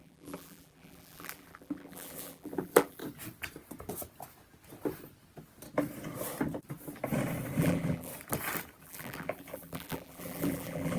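Plastic clicks and knocks from handling a Hozelock 2-in-1 compact hose reel. From about five and a half seconds in they give way to a continuous plastic rattle as the reel's hub is turned by hand.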